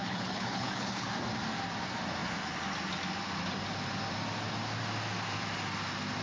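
Diesel engines of a dump truck and a backhoe loader running steadily under load, the backhoe's front bucket pushing the truck, which is stuck in mud.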